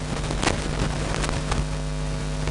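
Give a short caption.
Steady electrical mains hum throughout.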